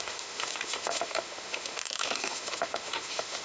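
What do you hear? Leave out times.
Nylon cable ties being drawn tight with long-nose pliers around a coil spring inside a plastic mirror housing, compressing the spring: a run of small irregular clicks, ticks and plastic rustles.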